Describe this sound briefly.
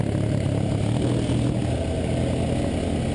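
Quad bike (ATV) engine running under load close to the microphone, its revs rising and falling as it climbs through mud.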